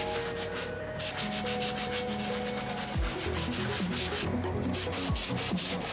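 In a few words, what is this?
sanding sponge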